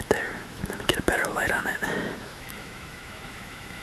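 A man whispering a few words, with a few sharp clicks in the first second or so.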